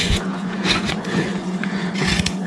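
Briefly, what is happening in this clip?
Hand-pushed wood-carving gouge paring and scooping chips from a wooden figure. It makes a series of short, dry scraping cuts at irregular intervals, over a steady low hum.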